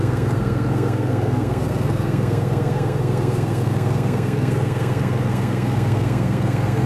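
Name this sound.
engine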